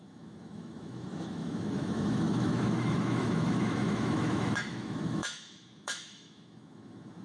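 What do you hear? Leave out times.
Hammer blows on a cam bearing installer's driver bar, tapping a new cam bearing into a 7.3 Powerstroke diesel engine block. There are five sharp strikes.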